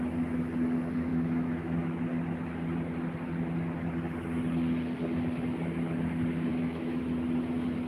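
Steady machine hum, one low unchanging tone with overtones, over a constant rushing noise.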